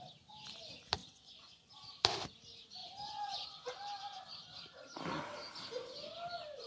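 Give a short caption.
Farmyard birds: small songbirds chirping continuously.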